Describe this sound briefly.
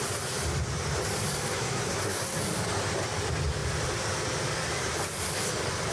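Hang-ear drip coffee bag packing machine running: a loud continuous mechanical clatter with repeated knocks.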